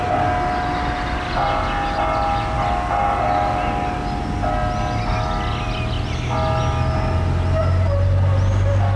via Marzorati, Nerviano (Milan), campane, traffico e uccelli dietro al municipio
Campane, traffico, uccelli nel parco dietro al Municipio